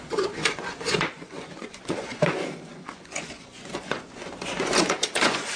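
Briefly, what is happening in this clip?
Handling and unpacking a cardboard drone box: a string of taps, knocks and scrapes as the box is opened and its inner box slid out.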